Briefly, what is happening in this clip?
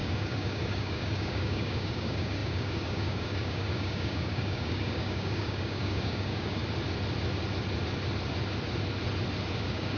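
Diesel locomotive of a standing passenger express train idling: a steady low hum with a hiss over it that does not change.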